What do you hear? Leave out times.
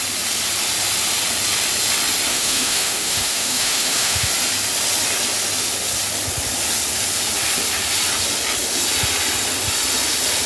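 Steady hiss of a water jet from a hose spraying onto a cow's back and splashing off its hide onto the wet floor.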